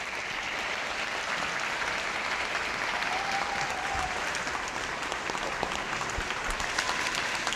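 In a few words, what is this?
applause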